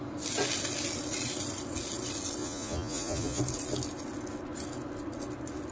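Mustard oil sizzling as a brush spreads it over the inside of a hot clay pot, starting about half a second in and dying away after about four seconds.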